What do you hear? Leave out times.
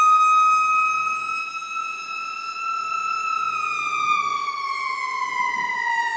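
Fire engine siren on a slow wail.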